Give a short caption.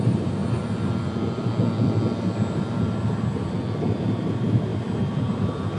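Electric motor and propeller of a radio-controlled E-flite Carbon Cub floatplane droning steadily as it flies over, under a low steady rumble.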